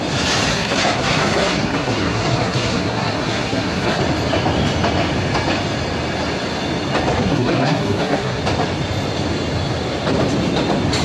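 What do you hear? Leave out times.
Freight train of oil tank wagons rolling past at close range.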